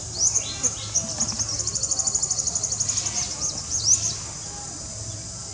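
Wild birds chirping outdoors, with short rising whistles and, from about one and a half seconds in, a fast trill of roughly a dozen notes a second lasting a second and a half, over a steady high hiss of insects.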